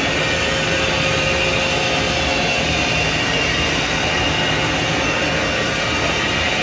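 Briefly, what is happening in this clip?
iRobot Roomba 600-series robot vacuum running on carpet: the steady whir of its vacuum fan with a steady hum tone.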